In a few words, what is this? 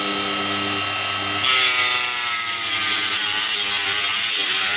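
rotary tool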